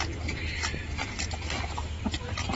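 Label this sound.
chicken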